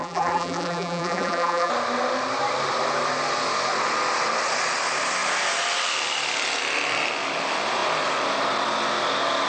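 Drag-racing muscle-car engine revving hard during a burnout at the start line, with tyre noise. The loud steady run builds up about a second in and holds.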